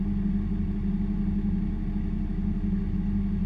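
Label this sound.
tractor engine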